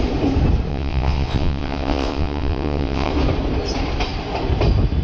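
Passenger train running over the tracks: a steady low rumble with wheels clacking irregularly over rail joints and points.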